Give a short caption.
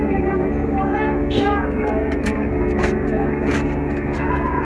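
Indistinct background voices over a steady low mechanical hum, with scattered light clicks from small metal parts being handled.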